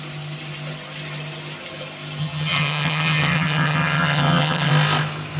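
Front-loading washing machine drain pump humming steadily while water gushes out of the drain hose onto the floor, both growing louder from about two and a half seconds in.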